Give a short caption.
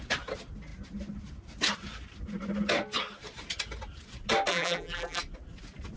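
Scattered clinks and knocks of hand tools on metal as work goes on at the front of a Massey Ferguson TO-35 tractor, with a few short low tones in between.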